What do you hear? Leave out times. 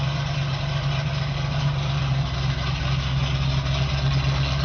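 1977 Chevrolet C10's small-block 350 V8 idling steadily and loud through Black Widow Neighbor Hater mufflers, one on each bank.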